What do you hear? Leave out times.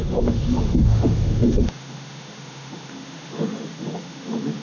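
Wind rumbling on the microphone over a boat on choppy water, with irregular slaps of small waves against the hull.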